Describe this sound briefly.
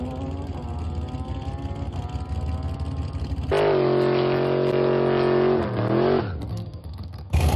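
Drag-racing engines at high revs, heard in a string of short clips joined by abrupt cuts. Loud steady engine running alternates with revs that climb in pitch as the vehicles accelerate.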